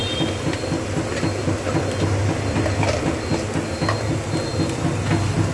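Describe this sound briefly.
A steady low mechanical hum, with a handful of light clicks and taps from a plastic bottle being handled.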